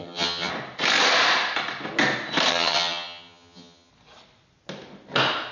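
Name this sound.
cordless drill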